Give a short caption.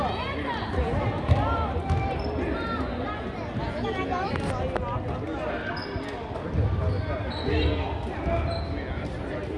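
Basketball bouncing repeatedly on a hardwood gym floor during play, echoing in the hall.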